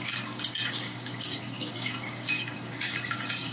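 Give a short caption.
Irregular small metallic clicks and scrapes as the handle sections of a mini folding pick shovel are twisted together and its locking collar is turned.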